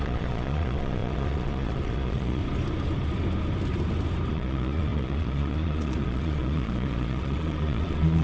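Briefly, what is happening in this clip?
Light aircraft's engine idling with the propeller turning, heard from inside the cockpit during the landing rollout; a steady low hum.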